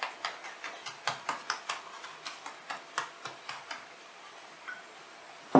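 Pastry brush dabbing oil onto thin sheet pastry: quick papery taps, about four or five a second, that thin out after about four seconds. One louder thump follows near the end.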